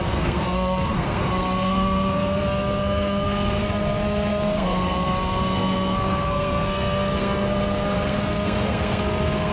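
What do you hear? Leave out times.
A 125cc KZ shifter kart's single-cylinder two-stroke engine at full throttle, heard onboard.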